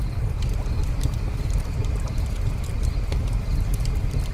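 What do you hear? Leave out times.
Hearth fire crackling, with sharp irregular pops and snaps, over a steady low rumble. High crickets chirp steadily and faintly.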